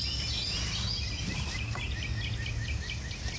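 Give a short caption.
Birds chirping in quick repeated runs over a steady low rumble of outdoor background noise, with occasional scrapes and sharp clicks as a gloved hand digs through loose potting soil in a plastic container.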